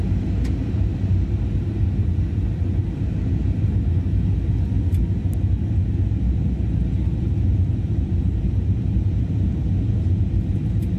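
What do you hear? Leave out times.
Steady cabin noise of a jet airliner in flight, heard from a window seat: a deep, even rumble of engines and rushing air.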